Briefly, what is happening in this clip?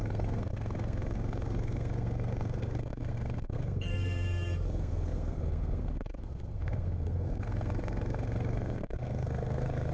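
Royal Enfield Classic 350's single-cylinder engine and exhaust running steadily under way. The note shifts in pitch a few times as the revs change.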